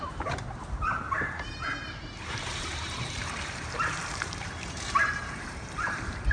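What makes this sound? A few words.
pouring water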